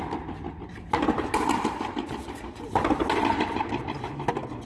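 Frontenis rally: sharp smacks of the rubber ball against tennis rackets and the frontón wall, five or six hits about a second apart, each ringing briefly off the high walls.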